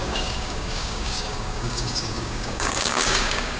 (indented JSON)
{
  "title": "bönen, förderturm, machine hall",
  "description": "inside the former coal mine tower hall - a big metal plate being moved, steps and the sound of a metal measure tape\nsoundmap nrw - social ambiences and topographic field recordings",
  "latitude": "51.59",
  "longitude": "7.75",
  "altitude": "70",
  "timezone": "Europe/Berlin"
}